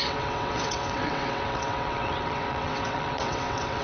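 Snaps on a baby sleeper being pulled open by hand: a few faint clicks and one sharper snap pop about three and a half seconds in.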